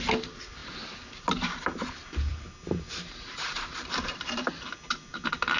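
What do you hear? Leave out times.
Irregular clicks, light knocks and scraping of metal parts and wiring being handled by hand while a knock sensor is fitted to an engine's valve cover.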